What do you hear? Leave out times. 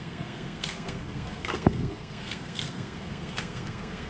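Scattered sharp clicks and clacks of clear plastic takeaway fruit boxes being handled and closed.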